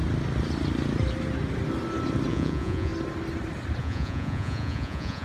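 Steady low rumble of outdoor background noise, with faint tones coming and going around the middle.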